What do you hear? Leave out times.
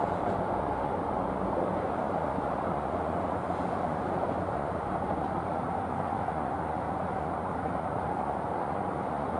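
NJ Transit commuter train pulling out of the station.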